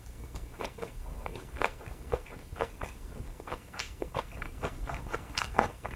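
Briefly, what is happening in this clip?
Chewing of raw young radish greens (yeolmu) bibimbap.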